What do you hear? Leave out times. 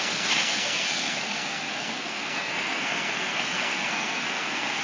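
Ocean surf breaking and washing up a sand beach: a steady rush of waves.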